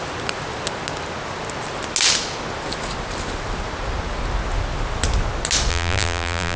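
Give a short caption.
Dry sticks cracking: a handful of sharp, irregular cracks and pops.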